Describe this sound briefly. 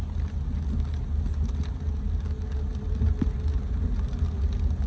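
A car driving on wet city streets.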